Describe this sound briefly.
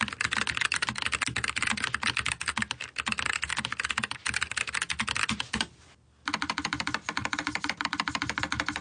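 Steady typing on low-profile mechanical keyboards, a dense stream of key clacks.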